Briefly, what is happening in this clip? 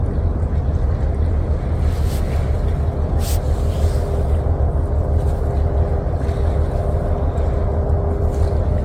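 Steady low rumble with a faint steady hum from a large container ship's machinery as it passes offshore.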